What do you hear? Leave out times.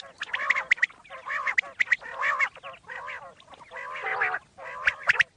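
Common quail calling.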